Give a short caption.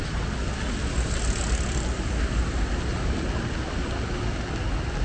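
City street ambience.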